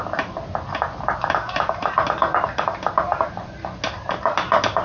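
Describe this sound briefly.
Metal spoon stirring and scraping a thick starch-and-lemon-juice paste in a small plastic bowl.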